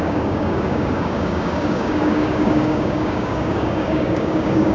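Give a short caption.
An engine running steadily at an even pitch, a constant low hum over a wash of noise.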